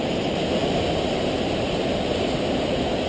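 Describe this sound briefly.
Steady rushing roar of a mountain torrent and waterfall below the rock face.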